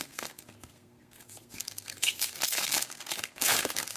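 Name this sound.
card pack wrapper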